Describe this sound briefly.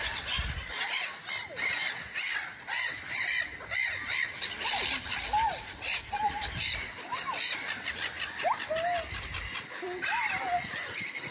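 A flock of gulls calling, many short harsh cries overlapping in quick succession as the birds crowd in to be fed.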